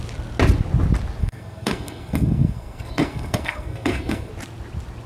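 Large inflatable ball bouncing on a concrete driveway and being slapped back and forth by hands: a string of sharp smacks, roughly one or two a second.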